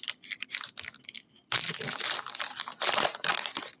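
Wrapper of a baseball card pack crinkling and tearing as it is ripped open and peeled off the cards, in irregular crackling bursts with a short pause about one and a half seconds in.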